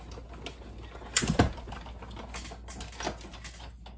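Manual die-cutting and embossing machine in use: scattered clicks and knocks of its plates and handle, with one louder knock about one and a half seconds in.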